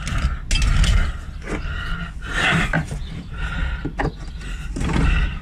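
Scattered clicks, knocks and scrapes of a screwdriver being handled and worked on a mower's rusted cover screws, with a sharp knock about half a second in.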